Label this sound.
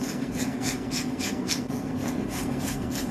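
scissors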